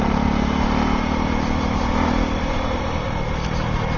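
Motorcycle engine running steadily while riding along, with an even hum and no marked revving.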